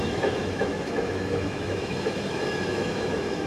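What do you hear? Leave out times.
Container wagons of an intermodal freight train rolling past close by, their wheels clicking over the rail joints over a steady ringing tone.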